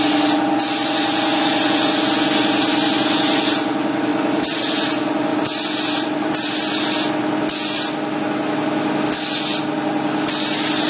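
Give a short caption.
A loud air compressor running steadily with a constant motor hum.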